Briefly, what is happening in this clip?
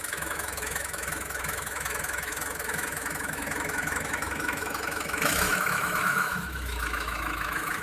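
Diesel farm tractor engine running steadily as it pulls a heavily overloaded sugarcane trolley.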